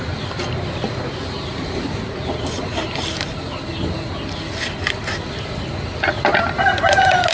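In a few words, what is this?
rooster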